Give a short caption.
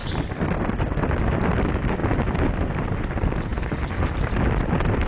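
Go-kart driving flat out along a straight, heard as heavy wind buffeting on the helmet camera's microphone over a low rumble from the kart.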